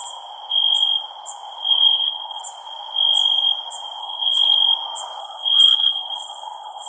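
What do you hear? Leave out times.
Crickets chirping.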